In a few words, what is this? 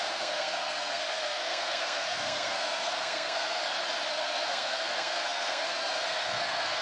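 crowd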